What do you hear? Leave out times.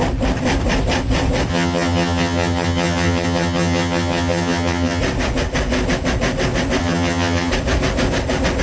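Narrow-gauge steam locomotives working a double-headed train, heard from the footplate: rapid, even exhaust chuffs over a steady hum.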